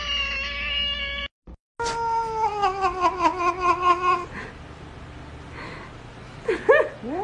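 Cats yowling: one call breaks off at a cut about one and a half seconds in, then a held cat gives a long wavering yowl that falls in pitch, a short rising squeak, and another long wavering yowl near the end.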